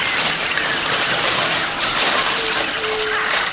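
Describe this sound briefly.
Water sloshing and branches and leaves rustling and crackling as a jaguar drags a caiman carcass out of the river into dense brush, with short bird calls in the background.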